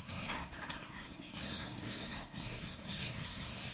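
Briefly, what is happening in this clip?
Swiftlets twittering: a dense, unbroken chorus of high chirps with some lower, gliding chirps among them.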